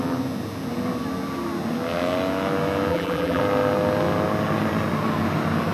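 Skid plate race cars' engines running and revving at a distance, several notes overlapping, one climbing steadily from about two seconds in, over a steady rushing noise.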